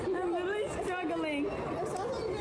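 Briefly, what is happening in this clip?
Chatter of several people talking at once.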